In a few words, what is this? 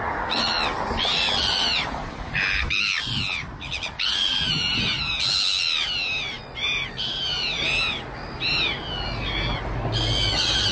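bird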